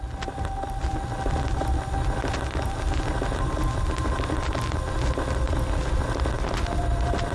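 A steady crackling hiss full of scattered sharp clicks over a low rumble, fading up at the start, with a few faint held tones that step to new pitches now and then.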